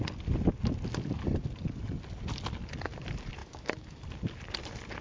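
Mountain bike rolling down a loose-stone trail: tyres running over rocks, with irregular clacks and knocks from stones and the bike rattling. Low wind rumble sits on the microphone underneath.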